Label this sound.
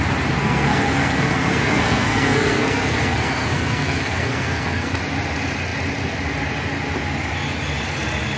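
tractor engine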